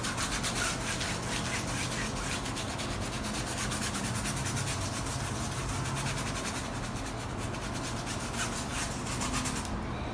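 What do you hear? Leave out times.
A large paintbrush scrubbing acrylic paint across textured canvas in rapid horizontal back-and-forth strokes, a scratchy rubbing.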